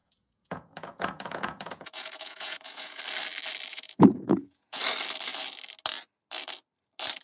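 Steel marbles clattering as they are fed into a plywood marble divider and roll down its lanes. There are scattered clicks, then a continuous rolling rattle about one and a half seconds in, a knock, a second rattle, and a few last single clicks near the end.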